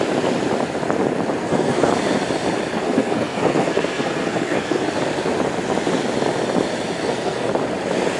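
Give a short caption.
Wind on the microphone with small waves washing at the shoreline.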